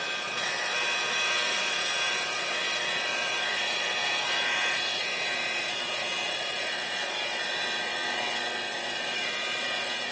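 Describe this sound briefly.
AC TIG welding arc from a Miller 220 multiprocess welder, buzzing steadily as it is run slowly around a weld on a cast aluminum oil pan. It sputters because the casting is full of contamination.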